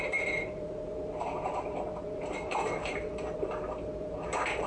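Kitchen utensils being handled: a few sharp clicks and clinks of measuring spoons and small containers being picked up and set down, the loudest near the end, over a faint steady hum.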